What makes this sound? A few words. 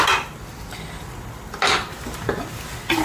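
mortar and pestle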